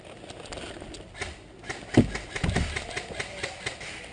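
Airsoft guns firing: a string of sharp snapping clicks, about five a second, starting about one and a half seconds in. Two heavier low knocks come a little after two seconds in.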